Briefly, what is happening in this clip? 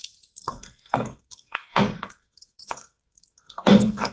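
Wooden spoon stirring a thick, sticky melted mixture of chocolate chips, peanut butter and corn syrup in a stainless steel saucepan.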